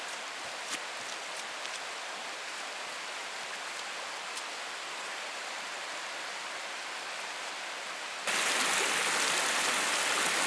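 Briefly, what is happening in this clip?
Shallow rocky river rushing over stones, a steady rush of water.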